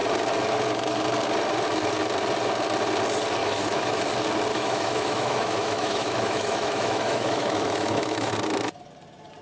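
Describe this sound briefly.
Vibrating mould of a spring-mounted concrete block-making machine running, giving a loud, steady buzz as it shakes and compacts the concrete mix in the mould.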